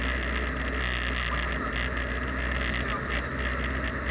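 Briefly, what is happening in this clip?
Car driving at steady speed, heard from inside the cabin: a constant low rumble of engine and road with tyre noise over it.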